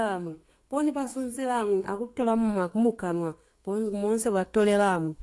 ...during the second day of our workshop, we talked at length about the culture among the Batonga and how it is passed on traditionally especially among women and children… in one of the one-to-one training sessions Lucia and Eunice record this beautiful conversation exchanging about what they learnt from their grandmothers…
a recording made during the one-to-one training sessions of a workshop on documentation skills convened by Zubo Trust; Zubo Trust is a women’s organization bringing women together for self-empowerment.